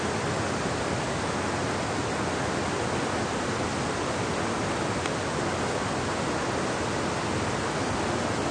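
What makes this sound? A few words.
water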